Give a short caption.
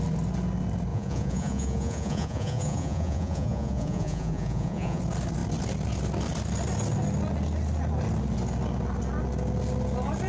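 Inside the cabin of an Irisbus Citelis 10.5 m CNG city bus under way. The natural-gas engine and drivetrain run steadily, their note slowly rising and falling in pitch. Road noise and short clicks and rattles from the cabin fittings come through.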